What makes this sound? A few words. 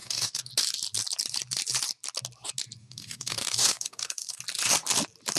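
foil wrapper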